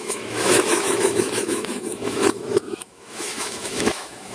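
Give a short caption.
Taped cardboard parcel being handled and turned over on a wooden table: rasping scrapes of cardboard and packing tape.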